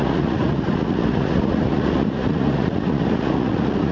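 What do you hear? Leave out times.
Motorcycle cruising at a steady speed: wind rushing over the microphone over a steady engine drone, with no change in revs.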